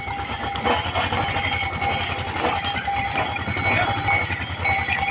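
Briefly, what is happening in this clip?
Small diesel tractor engine chugging at low speed under load, with animal bells ringing steadily over it, as from pack mules or ponies.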